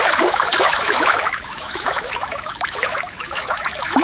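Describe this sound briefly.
Small waves on a lake lapping faintly at the shore in irregular little splashes.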